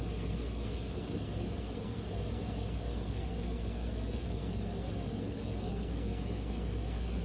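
Steady low rumble with a faint mechanical hum, like an engine or traffic running, unchanging throughout; no birdsong stands out.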